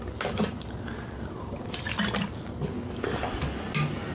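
About half a dozen faint, irregularly spaced clicks and ticks, each very short.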